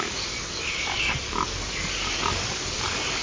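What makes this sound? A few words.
pig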